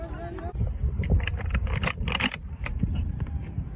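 Indistinct voices of players over a steady low rumble, with a few short faint knocks in the middle.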